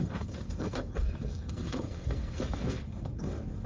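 Scattered light clicks and taps of a hooked fish being handled and unhooked by hand, over a steady low rumble.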